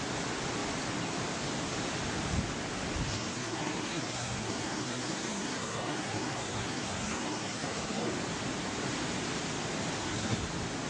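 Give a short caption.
Ocean waves breaking: a steady rush of surf and whitewater.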